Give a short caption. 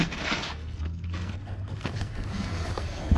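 Plastic bags, bubble wrap and snack packaging crinkling and rustling as hands rummage through trash in a dumpster, with cardboard crunching.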